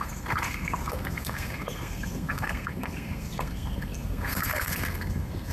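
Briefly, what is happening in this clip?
A small dog splashing in a shallow puddle and pushing through wet grass: scattered small splashes and rustles.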